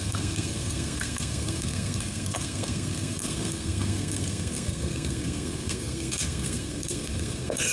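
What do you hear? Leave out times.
A cleaver cutting bell peppers on a wooden chopping block: scattered crisp cuts and knife taps on the wood.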